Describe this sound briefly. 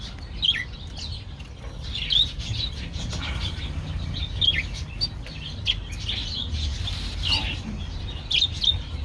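Small aviary songbirds chirping.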